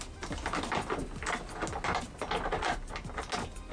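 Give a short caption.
Plastic parts of a Mainstays office chair's backrest and its ribbed spine cover being handled and fitted together during assembly: an uneven run of clicks, knocks and scrapes.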